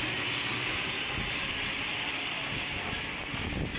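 Paris Métro train running out of the station along the platform: a steady rushing hiss that fades near the end as the train clears, with a few short knocks just before the end.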